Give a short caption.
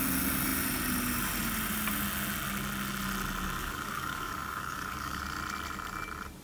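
OO gauge model train, a Class 08 shunter with a coach, running along the track: a steady motor whirr and wheel rumble that slowly fades.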